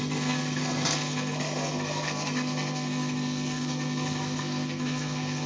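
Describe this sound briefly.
Aquarium equipment running with a steady low hum and a light, even hiss.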